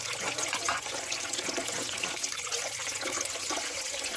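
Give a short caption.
Scattered knocks and clicks, with a few faint animal calls.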